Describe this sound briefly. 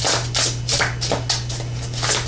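A deck of tarot cards being shuffled by hand: a run of irregular soft flicks and slaps of the cards. A steady low hum runs underneath.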